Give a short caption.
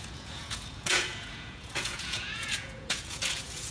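Handling of a parked bicycle.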